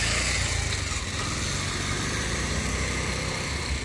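A Hyundai Verna's 1.5-litre turbo-petrol engine idling steadily after being started remotely from the key fob, heard from outside the car.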